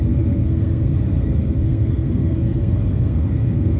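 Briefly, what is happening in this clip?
Boeing 737 jet engines at takeoff thrust, heard from the cabin over the wing: a loud, steady rumble with a thin steady whine over it, through the takeoff roll, liftoff and initial climb.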